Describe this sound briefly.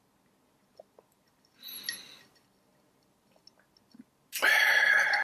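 Mouth and eating sounds at a table.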